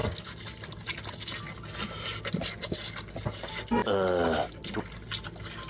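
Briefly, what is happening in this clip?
A boy biting and slurping through a juicy watermelon slice: wet smacking and sucking with many small clicks.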